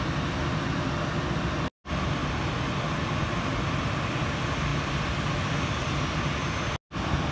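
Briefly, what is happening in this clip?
Airbus A320's jet engines running at taxi power: a steady rumble and hiss.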